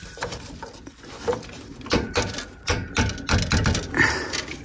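A quick run of sharp clicks and knocks, starting about two seconds in, as the return pipe is worked into the top of the boiler's circulating pump, with a brief rustle near the end.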